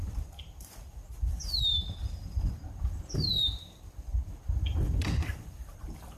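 Two short, high bird calls, each sweeping downward in pitch, about a second and a half apart, over a low rumble, with a sharp knock about four and a half seconds in.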